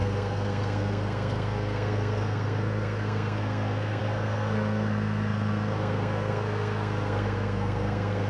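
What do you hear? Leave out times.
Toro Super Recycler walk-behind mower's Honda single-cylinder engine running steadily at full speed, with the blade cutting moderately wet, tall grass.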